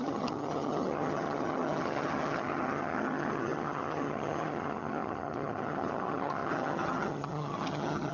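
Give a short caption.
A horn sounds a held note.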